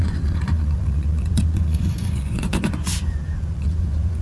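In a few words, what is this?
pen nib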